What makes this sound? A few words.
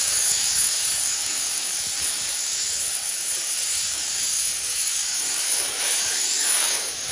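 spray gun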